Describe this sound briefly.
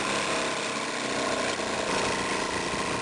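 1997 Evinrude 2 HP outboard's small two-stroke engine running steadily at idle, with a rapid, even, rattling beat.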